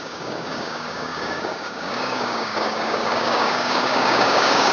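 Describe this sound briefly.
Wind noise rushing over a helmet-mounted camera on a moving Kawasaki ZX-6R motorcycle, with the bike's inline-four engine faint beneath.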